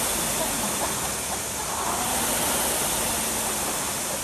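Two Concept2 indoor rowing machines being rowed hard, their fan flywheels giving a steady rush of air.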